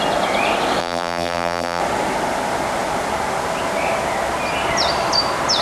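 Small birds chirping and whistling over a steady rushing background noise. A quick series of sharp, high whistled notes comes near the end.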